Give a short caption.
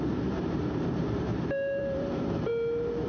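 Steady cabin drone of a DHC8-Q400's Pratt & Whitney PW150A turboprop engines and propellers at taxi power, heard from inside the passenger cabin.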